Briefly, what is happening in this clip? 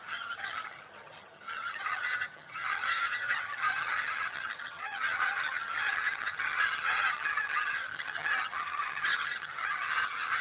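A very large flock of wild geese honking in flight, many overlapping calls.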